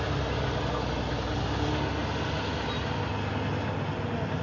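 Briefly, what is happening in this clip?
Komatsu D375 bulldozer's large diesel engine running steadily under load as the dozer pushes coal with its blade.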